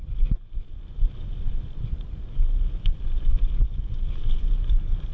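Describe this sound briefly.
Mountain bike riding fast down a dirt singletrack: a steady rumble of tyres and wind on the microphone.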